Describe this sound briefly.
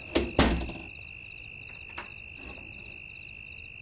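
Night ambience of crickets: a steady, high-pitched chirring that never stops.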